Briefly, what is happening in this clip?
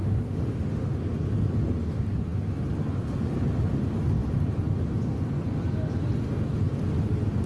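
Thunderstorm: a steady low rumble of rain and wind with thunder.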